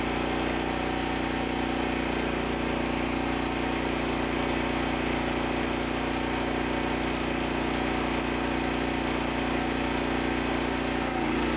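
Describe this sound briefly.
Gas-engine pressure washer running steadily.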